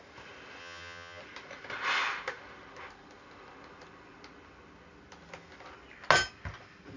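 Handling sounds at a sewing and ironing table: a short rustling hiss about one and a half seconds in, then a sharp knock of a hard object set down on the table about six seconds in, with a few lighter clicks around it.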